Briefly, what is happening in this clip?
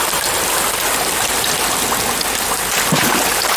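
Steady trickling, running water.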